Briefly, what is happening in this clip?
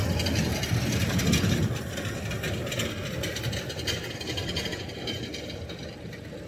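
Rumble of a road vehicle driving past.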